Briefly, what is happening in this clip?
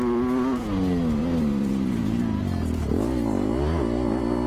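Motocross bike engine, heard from the rider's helmet, revving up and down with the throttle.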